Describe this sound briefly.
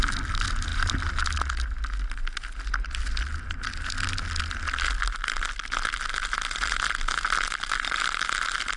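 Skis sliding over fresh snow while skiing downhill, a steady rushing noise mixed with wind on an action camera's microphone. The low rumble of the wind swells briefly a couple of times.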